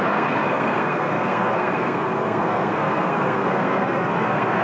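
Steady drone of an aircraft's engines heard from inside the cockpit: an even rushing noise with a faint thin whine above it.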